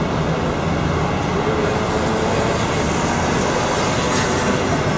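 Steady rumble of city traffic on a wide multi-lane avenue, heard from the open top deck of a tour bus, with a low engine hum underneath.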